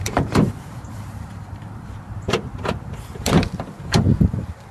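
Sharp clicks and clunks at a 2011 Nissan Rogue's driver's door: the power door locks actuating from the request button on the handle, then the door latch releasing and the door opening. The loudest clunk comes about three and a half seconds in.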